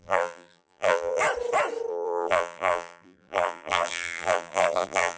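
A tethered dog barking excitedly: short barks, one long drawn-out call about half a second in, then a quick run of barks near the end.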